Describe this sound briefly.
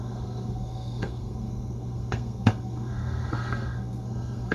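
Soldering iron heating solder paste on a circuit board's capacitor pads: faint, sharp clicks and pops at irregular intervals as the flux crackles, over a steady low electrical hum.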